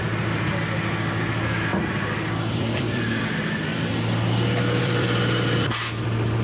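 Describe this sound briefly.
Engine idling with a steady low hum while the steering is turned for a turning-radius check.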